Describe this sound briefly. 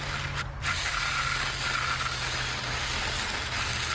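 Battery-powered mini electric chainsaw cutting through a log, its chain running steadily through the wood.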